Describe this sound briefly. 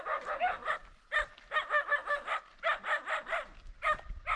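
A dog yipping: high-pitched yelps in quick runs, with short pauses between the runs.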